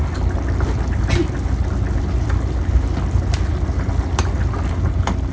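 Pot of vegetable stew simmering on a gas stove: scattered bubbling pops over a steady low rumble.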